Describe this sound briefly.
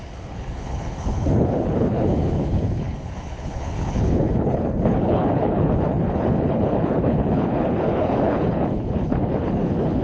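Wind buffeting the GoPro camera's microphone during a downhill ski run, mixed with skis scraping over icy, granular snow.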